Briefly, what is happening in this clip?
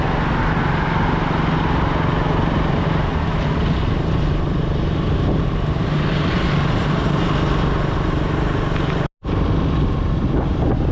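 Motor vehicle running at a steady speed.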